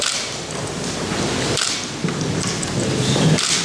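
Ambient sound of a large hall with four short, sharp clicks spread through it, typical of press cameras' shutters firing at an official signing.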